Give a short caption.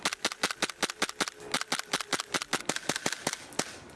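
ICS BLE XPD gas blowback airsoft pistol firing.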